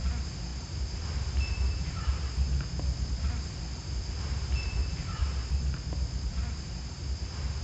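Steady chorus of insects chirping, high and even, over a low rumble, with a short high chirp about every three seconds.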